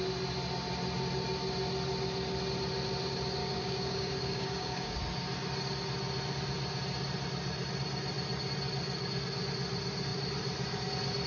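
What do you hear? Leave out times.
A few sharp clicks and knocks.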